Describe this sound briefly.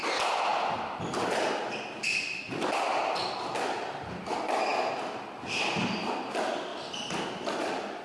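Squash rally.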